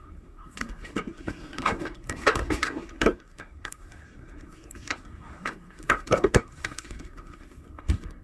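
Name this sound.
aerosol can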